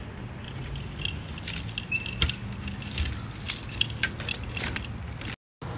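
Outdoor background with a steady low rumble and scattered small clicks and ticks, with a few faint high chirps.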